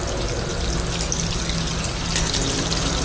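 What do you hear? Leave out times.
Prawns sizzling as they fry in hot oil in a stainless steel pot. A few sharp clicks come as a slotted spatula turns them against the pot.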